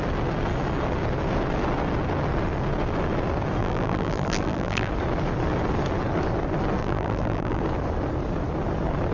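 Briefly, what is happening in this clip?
Space Shuttle Atlantis's twin solid rocket boosters and three main engines during ascent: a steady, unbroken rumble of rocket exhaust.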